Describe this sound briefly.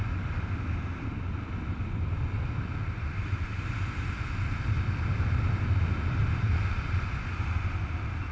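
Airflow buffeting the camera microphone in paraglider flight.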